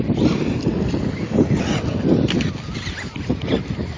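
Wind buffeting the microphone: a heavy low rumble that rises and falls in gusts.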